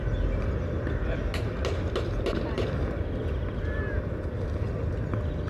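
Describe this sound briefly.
Sharp knocks of a tennis ball on a clay court.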